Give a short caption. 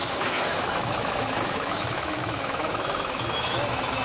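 City street traffic.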